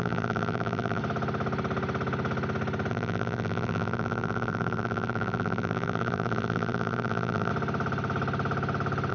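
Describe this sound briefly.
Small engine of a motorized outrigger fishing boat (bangka) running steadily under way with a loud, even drone.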